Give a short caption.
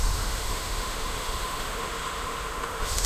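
River water running over a shallow, rocky riffle, with wind buffeting the microphone as a low, uneven rumble. A faint steady tone runs underneath.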